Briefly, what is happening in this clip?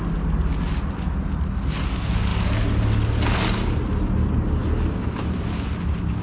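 Wind rumbling on the microphone.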